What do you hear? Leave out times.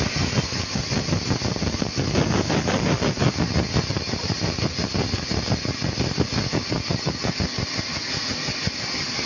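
Large vertical band saw running while a log is fed through its blade: a steady, loud machine noise with a constant high-pitched hiss.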